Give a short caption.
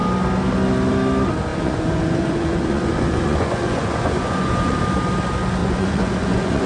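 Porsche 718 Cayman GT4's naturally aspirated 4.0-litre flat-six under hard track driving, heard from inside the cabin. It revs rising and falling through corners and straights.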